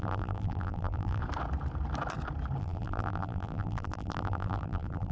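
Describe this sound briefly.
Road bike rolling along rough, cracked asphalt: a steady rumble of the tyre and wind on a bike-mounted camera's microphone, with scattered short knocks from bumps in the road surface.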